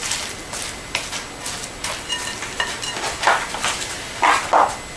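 Red silicone spatula stirring and scraping a moist cauliflower-and-egg mixture in a glass bowl, faint and repeated. Near the end there are a few light knocks as the spatula is set down on the counter.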